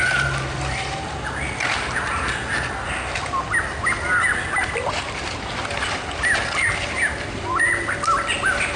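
Birds calling outdoors in short, hooked notes that come in quick clusters, mostly in the second half, with a few sharp clicks among them.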